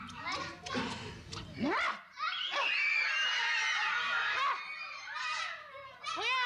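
A room of young children calling out and shrieking together, many high voices overlapping in excited bursts. A quick upward-sliding sound comes just before two seconds in.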